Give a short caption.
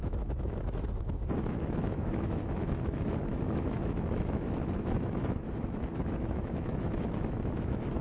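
A 2002 Fountain 35 Lightning powerboat running at top speed, about 82–83 mph: the engines drone under heavy wind buffeting on the microphone and the rush of water.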